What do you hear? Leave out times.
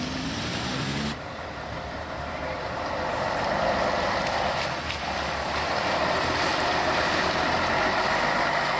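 Cars driving off the ferry close past on wet tarmac, their engines running.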